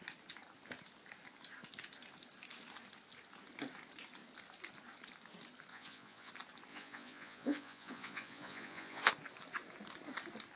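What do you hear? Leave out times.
Three-week-old puppies lapping and smacking wet food from a stainless-steel saucer feeder: a quiet, continual patter of small wet clicks.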